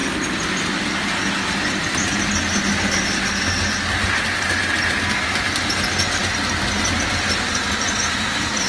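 A model railway diesel locomotive and its tank wagons running along the track: a steady motor hum with wheels rolling over the rails and faint, intermittent high-pitched squeaks.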